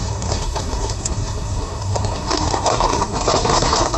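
Soft rustling and small crackling clicks of strawberry plant leaves and stems being handled as a ripe strawberry is picked by hand, busier in the second half, over a faint low rumble.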